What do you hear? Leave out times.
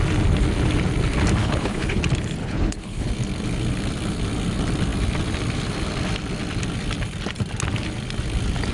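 Mountain bike ridden fast over a dirt and gravel trail: a steady rumble of tyres on the loose surface with many small knocks and rattles, and wind rushing on the camera microphone.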